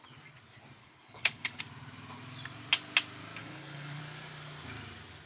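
Scissor points clicking against a tempered glass screen protector: three quick sharp clicks about a second in, then two more about a second and a half later. Underneath, a motor vehicle's engine hum swells and fades as it passes.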